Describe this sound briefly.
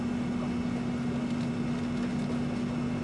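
Airbus A380 cabin noise at the gate: a few knocks and a sharp click early on.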